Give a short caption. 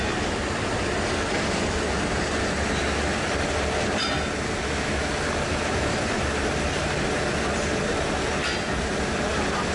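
Steady loud rumble and low hum of steel rolling mill machinery, with a few sharp metallic knocks as steel billets are handled.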